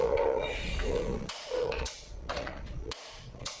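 A gas stove burner's igniter being clicked over and over, about six sharp, irregular clicks in the second half, while the burner fails to light.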